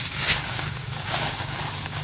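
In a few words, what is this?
dry leaves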